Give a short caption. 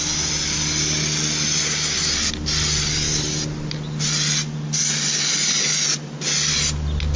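Aerosol can of Plasti Dip spraying in repeated short hissing bursts with brief pauses between them, laying down the third coat of rubber coating.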